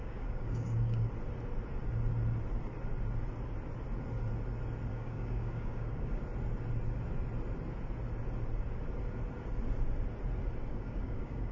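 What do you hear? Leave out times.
Car driving at a steady cruise, heard from inside the cabin: engine and tyre noise as a low, steady drone.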